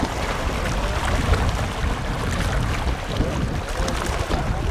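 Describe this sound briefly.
Wind buffeting the microphone outdoors: a steady rush with an uneven, rumbling low end and a few faint clicks.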